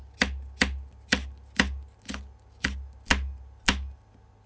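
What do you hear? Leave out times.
Knife chopping a red cheongyang chili on a wooden end-grain cutting board.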